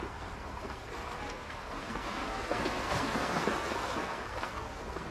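Steady rushing of wind over the microphone with water lapping below, an even noise with a low rumble and no distinct events.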